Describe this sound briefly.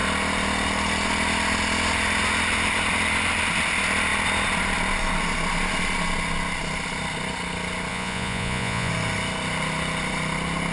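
Small single-cylinder motorcycle engine (BaltMotors Motard 200) running under way, its revs rising and falling.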